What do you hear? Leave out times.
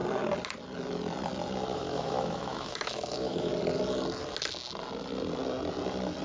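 Battery-powered vibrating toy bug buzzing steadily as it skitters on its silicone legs across the floor of a plastic storage case. Sharp clicks, about five of them, as it knocks against the case's plastic walls.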